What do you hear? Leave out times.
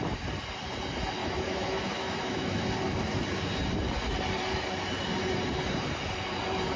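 GB Railfreight Class 66 diesel locomotive passing close by, its EMD two-stroke engine growing louder on approach.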